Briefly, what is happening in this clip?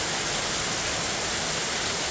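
Heavy rain pouring down steadily, with water streaming off the roof edges.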